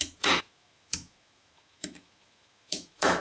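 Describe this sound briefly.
Small magnetic balls clicking and snapping together as slabs and rows of them are set in place: sharp separate clicks and quick clusters of clicks.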